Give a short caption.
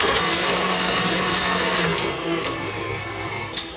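KitchenAid Artisan stand mixer running flat out at speed 10, its beater whipping cake batter in the steel bowl, a steady motor noise with a thin high whine.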